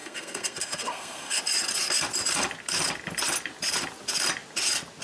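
Metal threads scraping as a buffer tube is screwed by hand into a Sig Sauer MPX: faint at first, then a run of short rasping strokes, about two to three a second, from about a second in.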